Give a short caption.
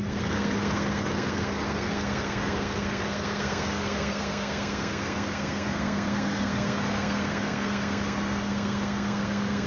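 Caterpillar XQ400 diesel generator set running steadily under its governor, with a constant hum.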